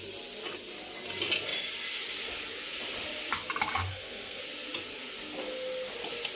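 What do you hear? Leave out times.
Cut eggplant and potato pieces stirred with a ladle in hot oil and spices in a pressure cooker pot: a steady sizzle.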